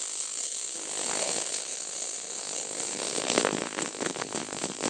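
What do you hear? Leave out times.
Energised home-built high-voltage transformer rig giving a steady high hiss.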